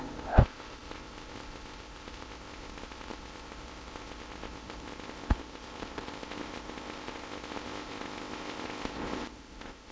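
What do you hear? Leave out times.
Blank film soundtrack noise.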